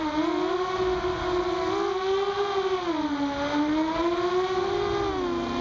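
Walkera F210 racing quadcopter's motors and propellers whining, heard from on board, the pitch rising and falling as the throttle changes in flight, with a deeper dip about three and a half seconds in and again near the end. Low wind rumble runs under it.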